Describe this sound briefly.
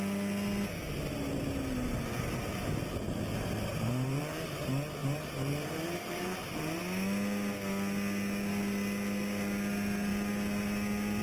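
1970 Scorpion Stinger snowmobile's 640 two-stroke engine running at speed.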